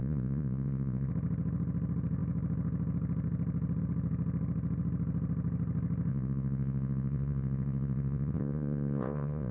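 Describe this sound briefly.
Harley-Davidson XG 750 V-twin engine breathing through a BSL Bomb Muffler.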